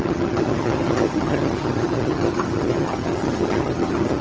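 Cherry jam with whole cherries bubbling at a steady boil in a wide enamel pan, over a steady low hum.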